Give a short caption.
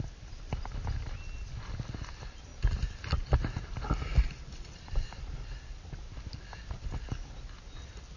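Irregular knocks and clicks from unhooking a smallmouth bass in a landing net with metal forceps and handling the net and fish, with small clusters of louder knocks several times.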